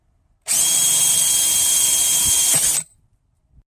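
Handheld power drill with a 3/8-inch bit boring into PVC pool pipe, running at a steady whine for a little over two seconds; it starts abruptly about half a second in and cuts off suddenly.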